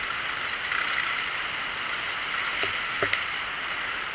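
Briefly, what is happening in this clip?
Muffled riding noise of a dirt bike on a muddy trail.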